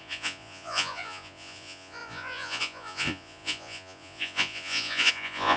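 Clear plastic packaging crinkling and rustling in quick, irregular crackles as it is pulled and torn off a new skateboard deck and trucks, busiest near the end.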